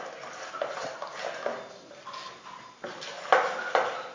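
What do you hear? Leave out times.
Spoon stirring a thin rice-and-chana-dal batter in a stainless steel bowl, clinking and scraping against the metal sides in irregular strokes.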